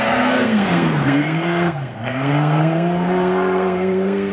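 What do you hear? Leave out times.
Ford Sierra Cosworth rally cars' turbocharged four-cylinder engines running hard through a stage, the note held high.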